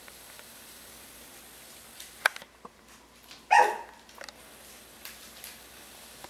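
Yorkshire terrier puppy giving one short, high bark just before three and a half seconds in, with a sharp click shortly before it and a few small ticks.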